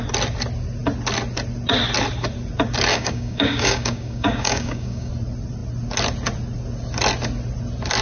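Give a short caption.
Helicoil installing tool being turned slowly by hand, threading a steel coil insert into a re-tapped hole in a plastic housing.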